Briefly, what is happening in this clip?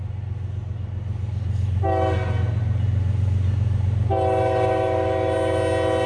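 Diesel freight locomotive's multi-chime air horn sounding a long, a short and a long blast.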